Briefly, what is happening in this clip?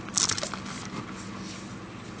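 Packed cornstarch being crushed and crumbled into powder: soft, faint crunches.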